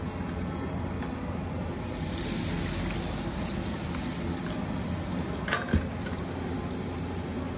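Steady roar of the gas burner under a large flat iron tawa, with oil poured onto the hot metal and sizzling from partway through. Two short sharp knocks about six seconds in.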